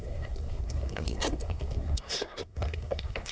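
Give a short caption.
A person eating soft, syrupy gulab jamun in creamy milk from a spoon: wet chewing, smacking and slurping mouth sounds, with irregular sharp clicks of a metal spoon against a glass bowl, over a steady low hum.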